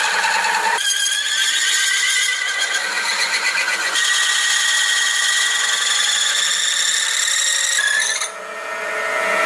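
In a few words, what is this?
hole saw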